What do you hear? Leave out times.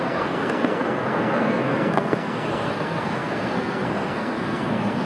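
Jet engines of a Jet2 Boeing 737 at take-off thrust as the airliner climbs away after lift-off: a steady, even noise with no distinct events.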